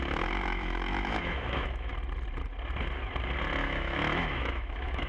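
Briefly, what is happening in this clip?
Dirt bike engine revving up and down over and over as it is ridden along a rough dirt trail.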